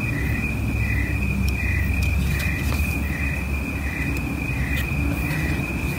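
Crickets calling faintly: a steady high trill, with a softer chirp repeating about three times every two seconds.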